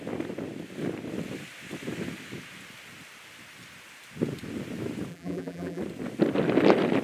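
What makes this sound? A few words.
wind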